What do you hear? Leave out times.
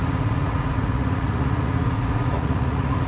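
Wood-Mizer LT15 portable bandsaw mill running steadily as its band blade cuts through fresh loblolly pine, sawing it into 2x4 lumber.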